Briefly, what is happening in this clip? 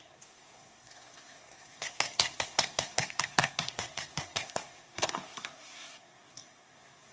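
Kitchen handling sounds at a counter.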